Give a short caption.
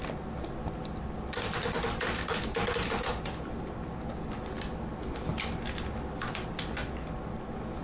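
Typing on a computer keyboard.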